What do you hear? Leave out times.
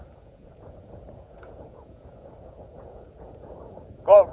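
Ford F-150 pickup crawling slowly over rocks: a faint low rumble with a few crunches and clicks of stone under the tyres.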